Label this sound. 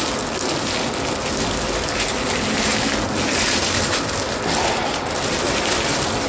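plastic film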